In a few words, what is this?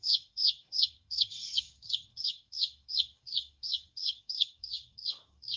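chick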